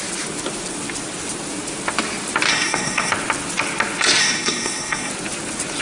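Chalk writing on a blackboard: a quick, irregular run of sharp clicks and taps, starting about two seconds in, with the loudest tap a little after four seconds, over faint room tone.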